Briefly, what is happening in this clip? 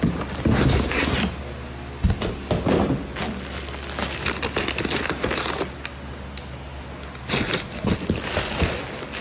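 A cardboard box being cut and torn open and unpacked.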